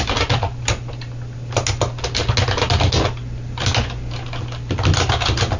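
Typing on a computer keyboard: quick runs of key clicks separated by short pauses, over a steady low hum.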